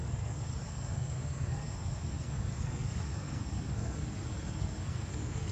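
Steady outdoor ambience: a constant low rumble and hiss, with faint insects trilling high in the background and one small click near the end.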